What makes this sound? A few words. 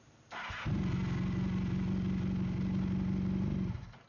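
motorcycle engine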